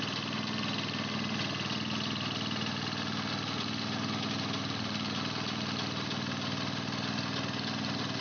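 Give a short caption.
Single-cylinder Kubota 11.5 hp diesel engine of a small rice combine harvester running steadily while it harvests.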